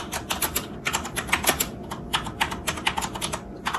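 Fast typing on a Corsair computer keyboard: a rapid, uneven run of key clicks, with a short pause just before the end.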